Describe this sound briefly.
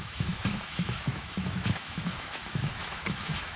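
Footsteps on the planks of a wooden footbridge, a run of irregular soft thuds.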